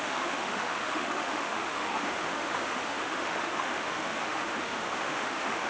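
Shallow river rapids rushing over rocks: a steady, even rush of water.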